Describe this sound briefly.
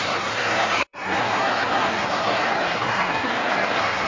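A fire engine's siren wailing.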